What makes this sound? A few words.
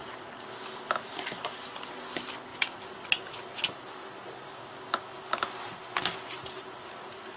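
cat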